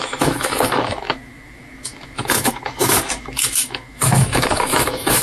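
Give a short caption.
A cardboard product box being cut open with a small knife and handled.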